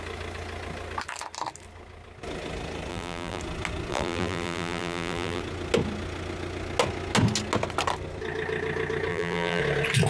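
Car engine idling as its tyre rolls slowly over objects, with a run of sharp cracks and snaps through the middle as a hard plastic lunch box gives way under the tyre. Near the end the engine grows louder.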